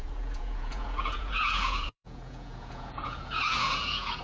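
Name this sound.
tyre squeal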